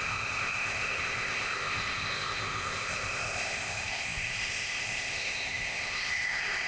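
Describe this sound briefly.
GHD Duet Style hot air styler's fan running.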